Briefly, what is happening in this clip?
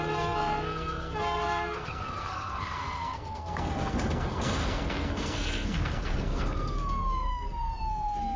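Police car siren wailing.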